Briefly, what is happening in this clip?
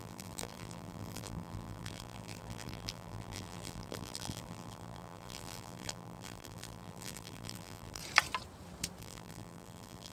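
Small wood campfire crackling faintly while split kindling and sticks are laid onto it: scattered light clicks and snaps.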